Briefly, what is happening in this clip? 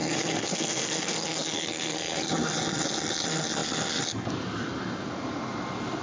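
2000 W handheld fiber laser cleaner stripping thick powder coating off a metal part.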